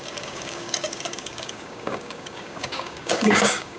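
Hands pressing and sliding a strip of patterned paper onto a cardstock card base: faint paper rustles and light taps, then one louder brief rub of paper near the end.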